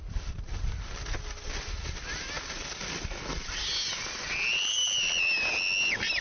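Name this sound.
child voice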